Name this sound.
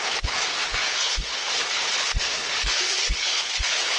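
footsteps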